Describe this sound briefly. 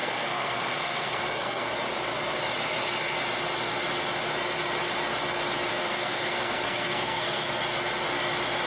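Bench grinder's motor and wheel running with a constant whir and a steady hum as small plastic slider pieces are held against the wheel and shaped.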